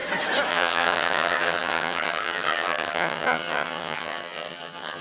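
Studio audience laughing together in a long, loud wave of laughter that eases off slightly near the end.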